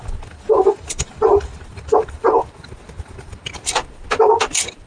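Light metal clicks and taps of a small driver and steel screws being set into a chainsaw cylinder, with several short, muffled low sounds between them.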